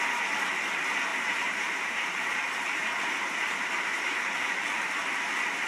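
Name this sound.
applause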